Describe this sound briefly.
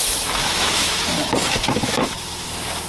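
Sandblast gun blasting grit at a wheel's metal rim: a loud, steady hiss of air and abrasive.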